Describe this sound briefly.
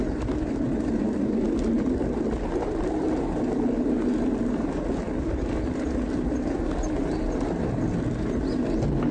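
Steady rush of wind on the microphone mixed with the rumble of bicycle tyres rolling along a boardwalk deck, a loud, even noise with no breaks.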